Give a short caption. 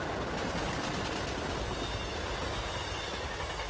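An Amtrak passenger train rushing past at speed, its low rumble and wheel noise fading as it goes.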